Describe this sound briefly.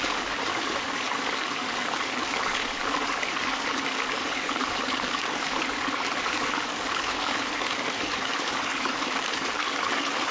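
Water rushing steadily over a low concrete weir, a continuous cascade noise.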